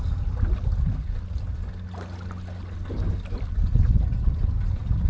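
Water splashing and lapping at the side of a small boat, over a low, uneven rumble.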